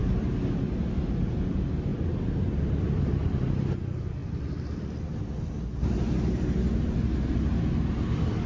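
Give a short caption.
Hino FM260TI truck's diesel engine running as it drives by, with road traffic noise.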